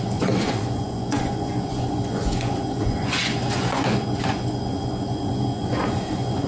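A few light knocks and clunks of containers being handled and set down on a kitchen counter, over a steady low hum.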